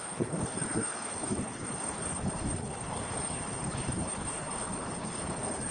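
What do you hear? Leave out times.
Jet engines of a taxiing Airbus A321 running steadily.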